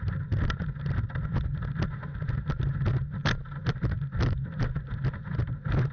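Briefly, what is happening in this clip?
Muffled wind-and-water rumble picked up by an action camera on the nose of a planing windsurf board, with frequent irregular knocks and splashes as the board slaps through the chop.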